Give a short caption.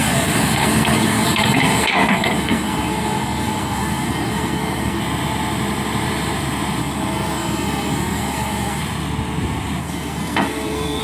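Hyundai crawler excavator's diesel engine running steadily while it loads soil into a steel tipper truck body. Several sharp knocks and thuds.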